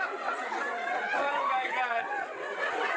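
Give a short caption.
A group of women talking over one another in lively chatter, many voices at once.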